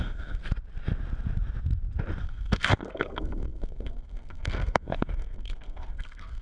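Sea water sloshing and gurgling around a GoPro camera as it is dipped below the surface, with wind rumble on the microphone and several sharp splashes and knocks.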